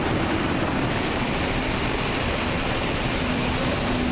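Berlin U-Bahn train pulling out of an underground station, a steady rushing rumble of the moving cars. A faint low motor whine comes in about three seconds in.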